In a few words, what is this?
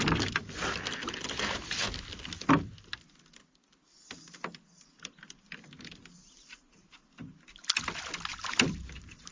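canoe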